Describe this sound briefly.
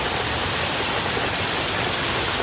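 Heavy rain pouring down, a steady, even hiss of downpour in a thunderstorm.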